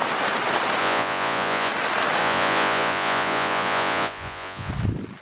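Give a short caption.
Rain pattering on a ute's tray canopy, heard from inside.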